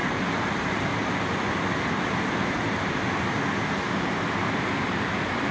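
Steady rush of the Huron River's white water: an even, unbroken noise with no separate events.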